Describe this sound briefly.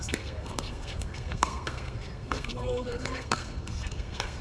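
Pickleball paddles hitting a plastic pickleball during doubles rallies: a long run of short, sharp pops scattered throughout, over a steady low rumble.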